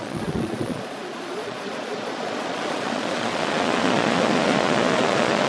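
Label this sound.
ocean surf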